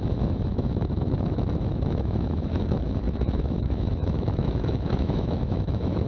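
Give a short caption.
Steady wind rush on the microphone of a camera on a BMW R1200GS riding at road speed, with the bike's running and road noise under it and a faint steady high whine.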